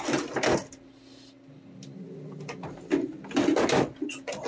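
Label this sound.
cat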